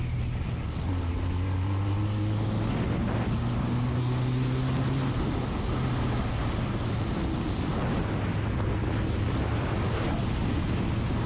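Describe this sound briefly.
SMC Barossa 250 quad's twin-cylinder 250 cc engine running on the move.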